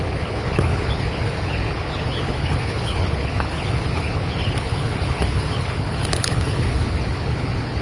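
Steady low wind rumble on the microphone, with faint high chirping calls through the middle and a few small clicks, the sharpest about half a second in.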